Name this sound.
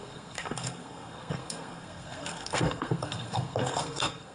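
slime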